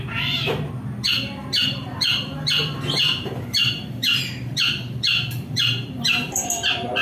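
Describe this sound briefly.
Long-tailed shrike (cendet) calling from its cage.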